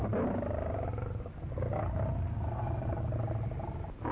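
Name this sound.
animal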